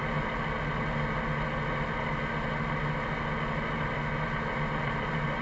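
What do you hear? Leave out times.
Helicopter engine and rotor running steadily on the ground, a constant drone that does not change.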